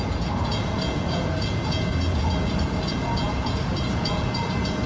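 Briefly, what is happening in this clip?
Diesel locomotives of an approaching freight train (GP38-2s and a PR20 genset unit) rumbling steadily.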